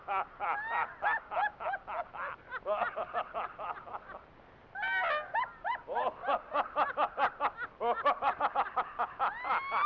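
People laughing hard in rapid ha-ha-ha bursts on an early Edison phonograph recording, with a short lull about four seconds in before the laughter picks up again.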